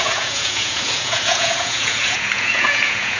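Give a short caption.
Stir-fried bitter melon with egg sizzling in a wok, a steady hiss.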